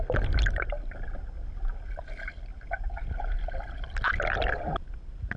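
Muffled underwater splashing and bubbling picked up by a submerged camera, with a short burst just after the start and a louder churning burst about four seconds in as a swimmer moves through the water close by.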